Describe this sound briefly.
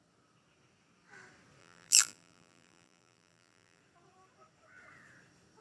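Fruit bat giving sharp, shrill screeching squeaks.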